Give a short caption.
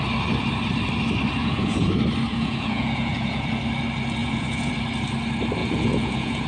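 Heavy dump truck's diesel engine running steadily while it drives the hydraulic hoist that raises the tipper bed.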